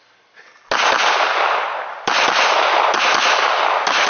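Handgun fired in quick double-taps: four pairs of shots about a second apart, starting about a second in, each pair followed by a long lingering echo.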